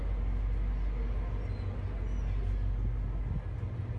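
Passenger ferry's engine running with a steady low drone, with faint voices under it.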